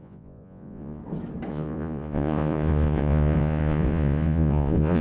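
Motorcycle engine running, faint at first, then growing louder and loud and steady from about two seconds in. A few clicks near the end.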